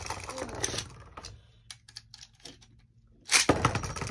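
Beyblade spinning top rattling and clattering against a plastic stadium just after a launch, dying away over the first second, with a few scattered clicks. About three and a half seconds in, another launch sends a top into the stadium with a loud burst of clatter that fades.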